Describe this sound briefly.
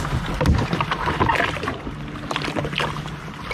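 Creek water splashing and sloshing with sharp knocks as a submerged chair is worked loose and pulled out of the water.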